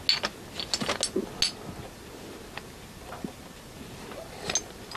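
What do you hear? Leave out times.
Metal clicks and knocks as a steel ball joint puller is handled and a steel caliper is set against its jaws.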